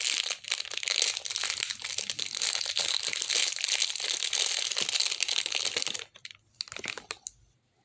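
Small clear plastic bag crinkling as it is handled and pulled open. It stops about six seconds in, with a shorter rustle a second later.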